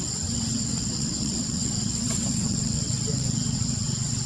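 Steady high-pitched insect chorus of forest crickets or cicadas, holding one shrill tone without a break, over a low steady hum.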